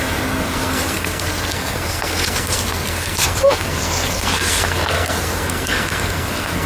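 Several dogs eating from a banana leaf: faint chewing, smacking and leaf rustling, with one short pitched squeak about three and a half seconds in.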